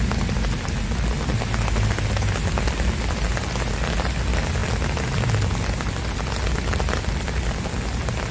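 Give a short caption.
Steady rain falling on garden foliage and ground, with a low rumble underneath and a few louder single drops.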